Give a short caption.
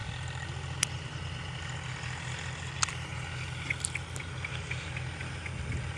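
Tractor's diesel engine running with a steady low drone as it hauls two trailers loaded with sugarcane.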